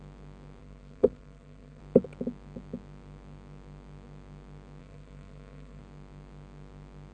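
Steady, pulsing electrical hum of the aquarium's filter pump heard underwater, with a single sharp knock about a second in and a short run of knocks a second later.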